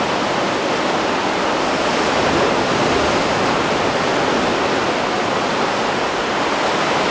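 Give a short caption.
Steady rushing wash of the sea surf at the foot of a sea cliff, even and unbroken throughout.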